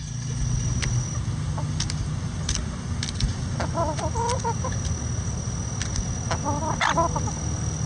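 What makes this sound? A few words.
rooster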